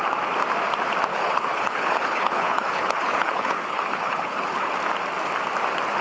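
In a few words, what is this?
applause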